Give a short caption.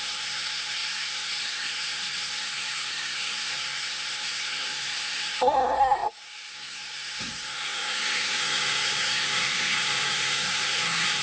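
Talyllyn Railway No.3 'Sir Haydn', a narrow-gauge 0-4-2 saddle-tank steam locomotive, hissing steadily.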